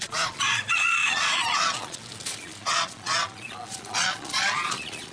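Domestic geese and chickens calling: a string of short honks and clucks, with one longer call about half a second in.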